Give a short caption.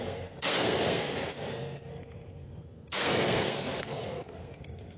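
AK-47-pattern rifle firing single shots at a slow, uneven pace.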